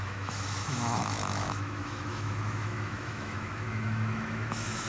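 A sleeping pug snoring: a low steady drone broken by two louder, rattling breaths, one about a second in and one near the end.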